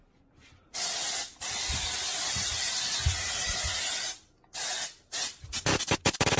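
Aerosol spray can being sprayed: one long hiss with a brief break, a shorter hiss, then a rapid run of quick short squirts that come faster and faster.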